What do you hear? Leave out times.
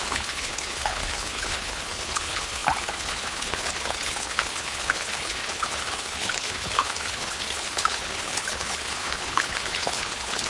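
Kinetic sand squeezed and crumbled by hand: a steady soft hiss with many small crackles and pops throughout.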